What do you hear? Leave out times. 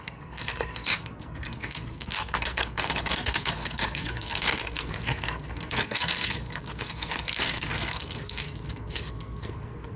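Hands handling a hard plastic toy car and its card tag: irregular rustling and crinkling with many small plastic clicks and taps, and a few low thumps.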